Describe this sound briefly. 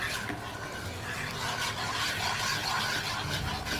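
A whisk stirring and scraping in a ceramic pan in quick, irregular strokes as a starch-and-water mixture heats and thickens into a gel. A steady low hum runs underneath.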